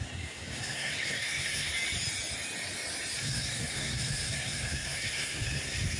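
Steady hissing outdoor background noise with an uneven low rumble underneath, and one short tick at the very start.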